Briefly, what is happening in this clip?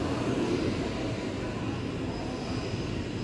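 Shinkansen bullet train moving past alongside the platform: a steady rumble of wheels and rushing air.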